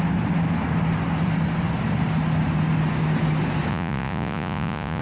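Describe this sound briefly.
Electric motor and propeller of an E-Flite Timber radio-control plane droning overhead as a steady hum over a broad hiss.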